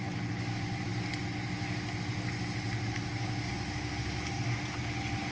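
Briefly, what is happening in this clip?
Canal tour boat's engine running steadily under way.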